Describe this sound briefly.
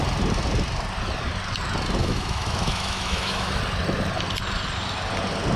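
Lawn mower engine running steadily close by.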